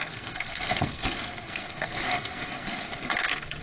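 Hands crumbling and pulling apart a root ball of potting medium around aglaonema roots: an irregular crackling and crunching of the fibrous medium and roots, with a louder rustle about three quarters in.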